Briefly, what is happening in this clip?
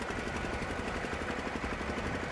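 Allgaier R22 tractor's single-cylinder diesel engine running under way with a fast, even knocking beat.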